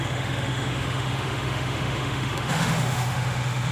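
Diesel engines running steadily with a low, even hum. About three seconds in the sound jumps louder and brighter as it switches to the Ford 7740 tractor's diesel engine close by.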